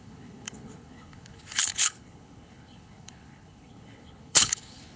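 KWC CO2 gas-blowback Desert Eagle airsoft pistol firing two shots, each a sharp crack of gas with the slide cycling back: the first, a double crack, about two seconds in, the second near the end.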